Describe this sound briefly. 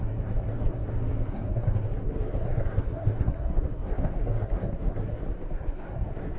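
Motorcycle engine running steadily at cruising speed, with wind and road noise.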